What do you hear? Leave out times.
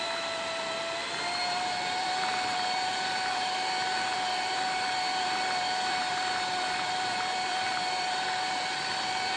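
Electric mixer motor running steadily with a whine.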